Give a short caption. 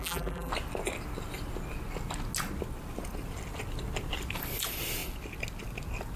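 Close-miked eating of stir-fried instant noodles (Indomie Mi Goreng).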